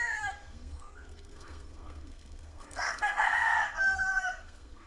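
Rooster crowing: the falling tail of one crow at the very start, then a full, harsh crow about three seconds in that ends on a held note.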